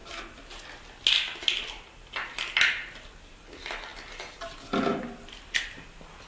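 Baby monkey chewing something crunchy with its hand at its mouth: a few sharp crunches and clicks, with a brief squeaky sound about four and a half seconds in.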